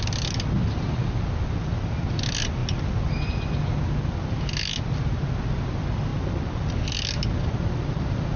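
Ratchet turning a thread tap into a stripped oil pan bolt hole, re-cutting the threads for a helicoil repair. There are four short bursts of ratchet clicking about two seconds apart, over a steady low rumble.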